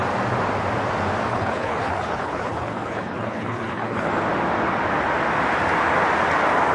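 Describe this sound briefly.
City traffic noise under an underpass, swelling and fading as vehicles pass.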